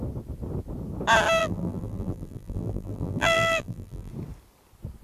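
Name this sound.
goose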